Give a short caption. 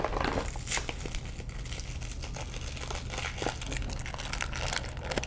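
Crinkling of chocolate wrappers being handled and pulled open by hand, in irregular crackles.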